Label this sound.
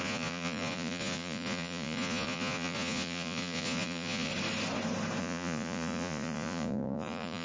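airbrush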